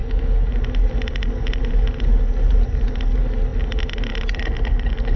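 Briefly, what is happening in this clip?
Riding noise of a road bicycle picked up by a camera mounted on the bike: low wind rumble on the microphone, with rapid clicking and rattling from the bike and road at low climbing speed.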